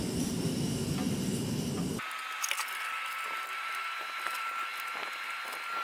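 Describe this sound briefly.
Portable gas-canister stove burning under a steel pot of water: a steady low rushing that grows louder.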